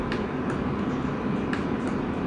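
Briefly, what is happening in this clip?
Steady hum and hiss of a computer and room, with scattered faint clicks, likely mouse clicks.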